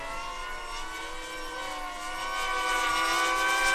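FPV racing drone motors giving a steady whine, several pitches at once, drifting slowly as the throttle changes.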